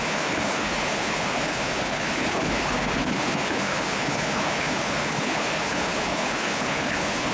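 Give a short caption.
Steady rain pouring down in a thunderstorm, falling onto a swimming pool and its surroundings.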